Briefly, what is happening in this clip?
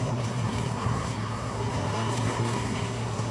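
Twin-engine light aircraft's piston engines running as it lands and rolls out on grass, with a steady low hum.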